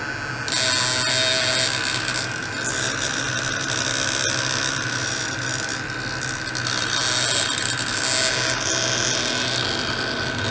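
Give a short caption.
Ultrasonic probes on metal rods, driven by a function generator in sweep and pulse oscillation, giving off a steady high whine over a low hum.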